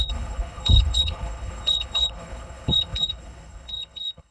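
DJI drone remote controller beeping in pairs of short high beeps about once a second, the alert it gives while the aircraft is returning to home, over a low rumble. The beeps grow fainter and the sound cuts off about four and a half seconds in.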